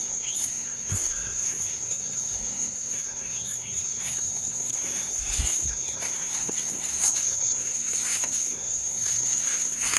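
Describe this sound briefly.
Night insects chirring in a steady, faint, high-pitched drone.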